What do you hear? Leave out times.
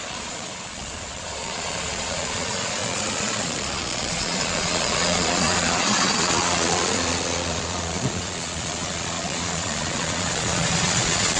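Street traffic passing close by.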